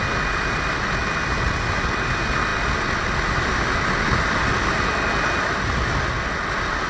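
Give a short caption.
Kawasaki Ninja 300's parallel-twin engine running steadily at cruising speed, mixed with steady wind rush at the helmet microphone.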